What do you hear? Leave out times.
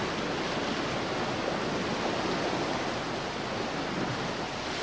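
Sea surf breaking and washing over shore rocks.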